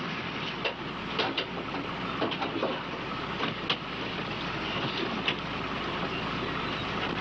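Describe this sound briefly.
A car engine running steadily.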